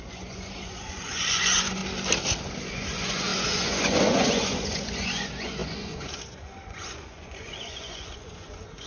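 Electric radio-controlled off-road trucks running on a dirt track: motors whining and tyres scrabbling over dirt, loudest about four seconds in as one truck passes close, then fading.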